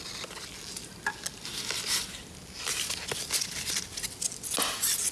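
Trading cards being flicked through and shuffled in gloved hands: faint scattered taps and card-on-card rustles, with one sharper click about four and a half seconds in.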